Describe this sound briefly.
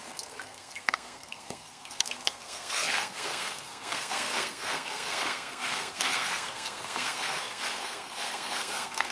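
Bathwater sloshing and dripping in a bathtub as a person moves about and washes in it: irregular small splashes and drips that come and go, busier at some moments than others.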